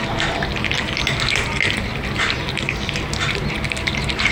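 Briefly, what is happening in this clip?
Two cats chewing and smacking on wet food at close range: a run of small irregular wet clicks, over a steady low background hum.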